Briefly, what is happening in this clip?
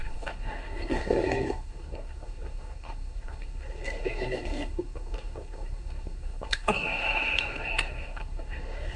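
A person chewing and crunching food.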